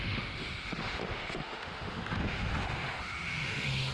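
Inline skate wheels rolling over a concrete skatepark bowl: a steady rolling hiss with a few sharp clacks about a second in. A low steady hum comes in near the end.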